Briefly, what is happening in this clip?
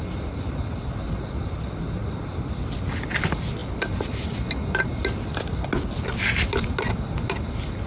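Steady high-pitched insect chorus throughout, with scattered sharp clicks and knocks as a metal can of wood stain is pried open, its lid handled and the can set down.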